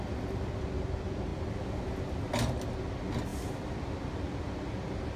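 Steady low rumble and hum of a subway car, with one sharp metallic clank a little under two and a half seconds in and a fainter click just after.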